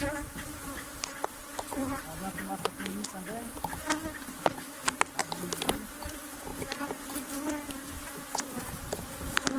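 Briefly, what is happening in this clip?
Dense, steady buzzing of a defensive honeybee colony swarming around its opened hive, with scattered clicks and knocks.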